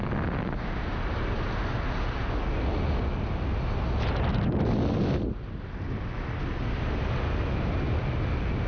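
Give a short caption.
Loud wind buffeting a helmet-mounted camera's microphone during flight under a parachute canopy.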